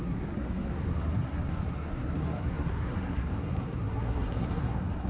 one minute for this corner: Titova cesta